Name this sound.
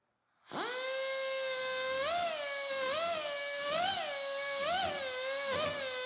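rotary tool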